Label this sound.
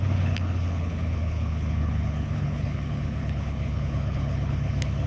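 truck engine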